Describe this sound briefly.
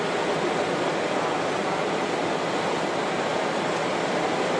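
PP/PET strapping-band production line running: its roller and pulley stands make a steady mechanical noise with no rhythm and no change.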